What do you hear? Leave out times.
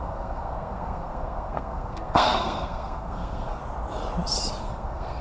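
A man breathing out in a few short sighs.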